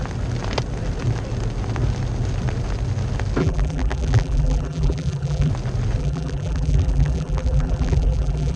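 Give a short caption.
Toyota Tacoma pickup driving along a wet gravel road, heard inside the cab: a steady low rumble of engine and tyres with a few light ticks.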